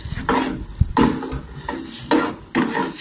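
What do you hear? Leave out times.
A metal ladle stirring boiling liquid in a metal pot, scraping and knocking against the pot's sides and bottom in irregular strokes.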